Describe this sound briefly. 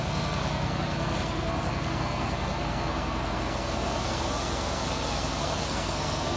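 Mammut VM7 single-needle lockstitch quilting machine running.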